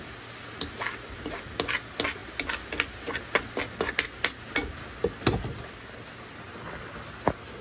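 A spoon clicking and scraping against a frying pan as sweet corn kernels are stirred: a quick, uneven run of clicks for about five seconds, then one more click near the end. The frying hiss of the corn runs underneath.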